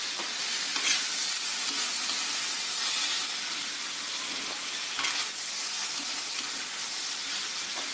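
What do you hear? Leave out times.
Diced raw mango, onion and tomato sizzling in oil in a kadai while a metal spatula stirs them, with a steady hiss and a few sharper scrapes of the spatula against the pan.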